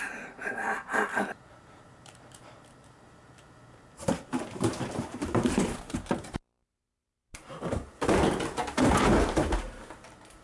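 Scuffling thumps and rustling in several noisy bursts, with about a second of dead silence partway through; the last burst, near the end, is the loudest.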